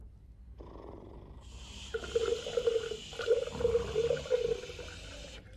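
Water poured from a glass jug into a drinking glass: a short pour at the start, then a longer pour from about one and a half seconds in to the end. A wavering steady tone, the loudest sound here, runs through the middle of the second pour.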